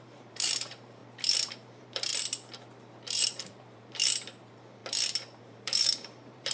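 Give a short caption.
Ratchet wrench clicking on the crank bolt as it is turned to draw a new harmonic balancer onto the crankshaft.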